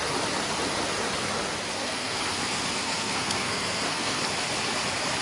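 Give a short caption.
Steady rushing of a mountain stream running over rocks and small cascades into a pool.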